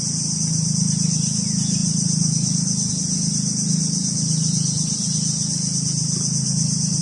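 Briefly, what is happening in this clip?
Steady, high-pitched chorus of insects in mangrove forest.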